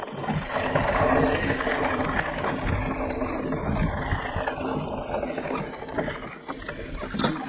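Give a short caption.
Mountain bike being ridden along a dirt trail: continuous tyre and riding noise, with frequent clicks and knocks as the bike and chain rattle over bumps.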